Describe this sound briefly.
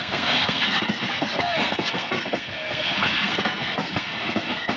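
Passenger coaches of an express train rushing past close by, their wheels clattering steadily over the rail joints.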